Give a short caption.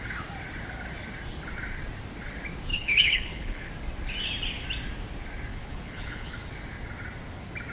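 Small birds chirping steadily in the background.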